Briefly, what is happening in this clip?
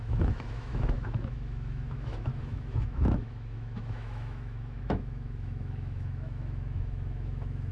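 Engine aboard an outrigger fishing boat running at a steady low drone, with scattered sharp knocks and thumps from work on the hull and bamboo outriggers.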